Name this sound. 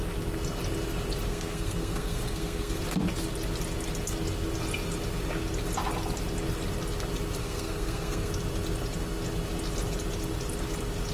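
spoon stirring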